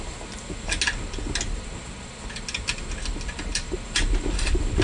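Scattered faint clicks of a computer keyboard being worked, coming irregularly a few times a second. A short low thump comes at the very end.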